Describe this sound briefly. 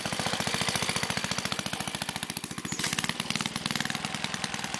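Engine of a 1952 Model 15 walk-behind garden tractor running with a fast, even beat as it drives the tractor along under its own power.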